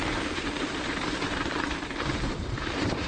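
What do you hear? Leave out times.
Mountain bike descending a dirt trail at speed: wind rushing over the action camera's microphone and tyres rolling over the ground, with frequent knocks and rattles from the bike over bumps.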